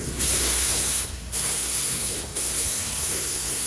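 Gravity-feed paint spray gun spraying primer in three trigger pulls, each a steady air hiss with short breaks between them, beginning about half a second in.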